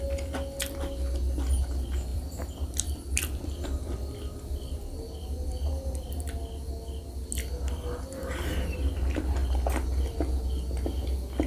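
Close-miked chewing and biting of spicy instant noodles and a boiled egg, with a few sharp clicks of a fork. A steady low hum runs underneath.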